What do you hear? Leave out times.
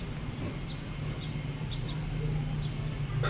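Kittens eating wet food off a paper plate: scattered short clicks and smacks of chewing and licking over a steady low rumble.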